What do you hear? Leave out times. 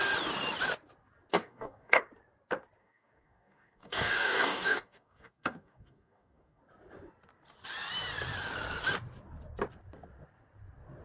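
Cordless drill with a countersink bit boring into pine slats in about six short bursts, with clicks and knocks of the wood being handled between them.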